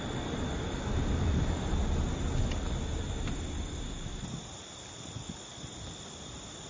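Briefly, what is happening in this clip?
Low rumble of a car driving on a gravel road.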